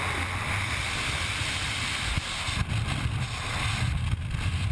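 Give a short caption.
Freefall wind rushing and buffeting on the microphone of a skydiver's camera: a loud, steady roar of air with a gusty low rumble.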